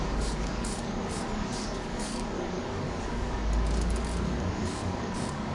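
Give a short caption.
Ratchet with a 7 mm hex bit driving in the long bolts of a BMW 320d's rear brake caliper.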